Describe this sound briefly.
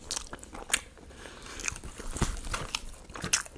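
Close-miked eating sounds of a person chewing pieces of butter chicken in thick gravy: wet chewing with many irregular lip smacks and mouth clicks.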